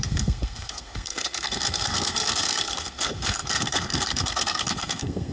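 Paper sachet of herbicide powder crinkling and rustling as it is shaken out over a metal bucket of water: a dense run of small crackles that cuts off near the end.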